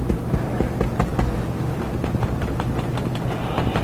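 Bristle paint brush tapped lightly and repeatedly against an oil-painted canvas, a quick, uneven run of soft taps several times a second, laying on soft grass highlights.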